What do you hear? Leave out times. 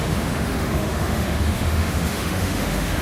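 Storm wind and surf making a steady, loud noise, with low wind buffeting on the microphone.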